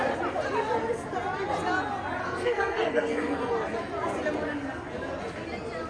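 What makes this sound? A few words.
crowd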